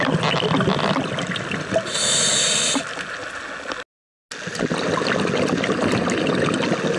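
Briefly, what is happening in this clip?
Scuba diver's regulator breathing underwater.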